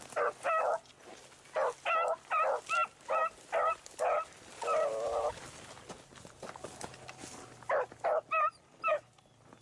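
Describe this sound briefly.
Beagles baying while trailing a rabbit: quick strings of short chop barks, two short pauses.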